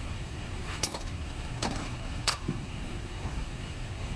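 A few short metallic clinks of steel bolts, nuts and washers being handled and fitted while the sand holder is bolted to the steel frame of a concrete block moulding machine; the loudest comes about two and a half seconds in.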